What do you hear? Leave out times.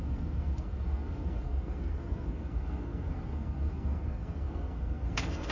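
Steady low road and engine rumble of a car driving in freeway traffic, heard inside the cabin.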